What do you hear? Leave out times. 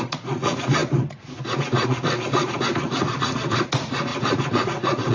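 Fine-bladed hand saw cutting into a wooden paintbrush handle in quick, even back-and-forth strokes.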